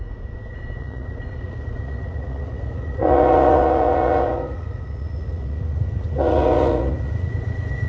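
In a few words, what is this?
train horn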